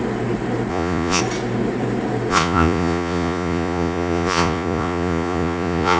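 Metal spatula clinking four times against a frying pan and plate while fried banana fritters are lifted out, over a steady low hum.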